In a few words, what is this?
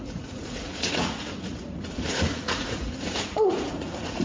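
wrapper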